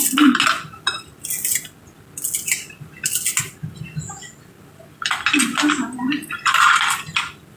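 Kitchen scissors snipping green onion into small pieces: a run of crisp, irregularly spaced snips, with a pause of about a second just past the middle.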